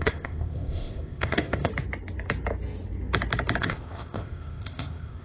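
Typing on a mechanical keyboard: a quick, uneven clatter of keystrokes, thinning out to a few sparser, sharper clicks in the last couple of seconds.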